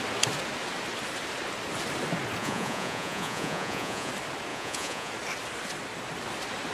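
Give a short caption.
Gulf of Mexico surf washing onto the beach: a steady rushing hiss, with a few short sharp clicks.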